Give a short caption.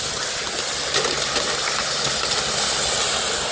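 Molten basaltic lava quenching in a metal bucket of water: a steady hiss of boiling water and steam, with scattered sharp cracks and pops.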